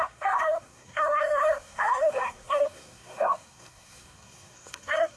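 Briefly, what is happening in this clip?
Beagles baying, a run of quick, repeated pitched yelps as the hounds trail a rabbit's scent.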